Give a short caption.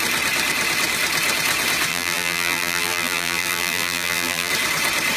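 Multi-needle embroidery machine stitching into a terry towel: a steady, fast, even mechanical chatter of the needle bar with a constant high whine.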